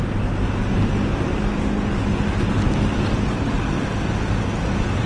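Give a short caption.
Motorcycle riding at a steady cruising speed: an even engine hum under wind noise on the microphone.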